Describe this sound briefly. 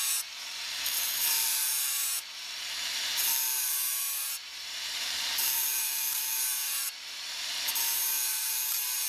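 A few faint clicks and knocks.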